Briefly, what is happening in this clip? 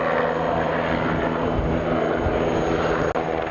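Military helicopters flying low, a Eurocopter Tiger and a Sikorsky CH-53, rotors and turbines running.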